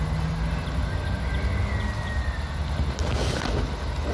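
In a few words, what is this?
click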